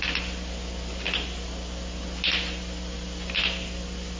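A rolling pin knocking against a tabletop as it is worked back and forth, making a short double clack about once a second, over a faint steady electrical hum.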